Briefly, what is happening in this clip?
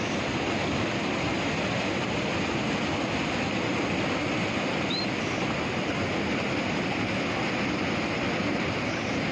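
Mountain stream rushing and splashing over boulders in a steady, loud roar of white water.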